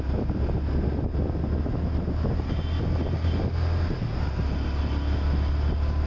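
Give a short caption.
Wind rushing over the microphone of a moving motorcycle, over a steady low rumble from the ride.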